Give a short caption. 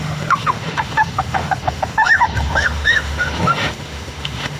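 Puppies whimpering and squealing in quick, short, high-pitched cries, many in a row.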